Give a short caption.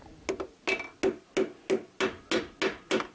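The handle end of a hammer tapping a piston down into a cylinder bore of a VAZ 2111 engine block.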